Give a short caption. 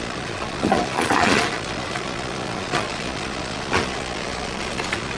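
Plastic rear fender of a Suzuki LT80 quad being handled and set onto the frame: scattered knocks and rattles of hard plastic, a few single clicks.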